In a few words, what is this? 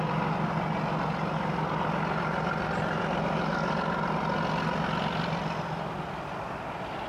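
diesel locomotive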